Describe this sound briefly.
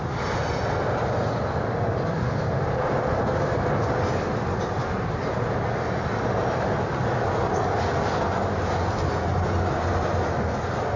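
Intermodal freight cars carrying double-stacked containers and trailers rolling past, steel wheels running on the rails in a steady rumble. A few brief high-pitched wheel squeals come and go through it.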